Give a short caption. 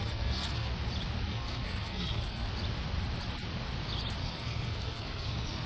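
Outdoor ambience.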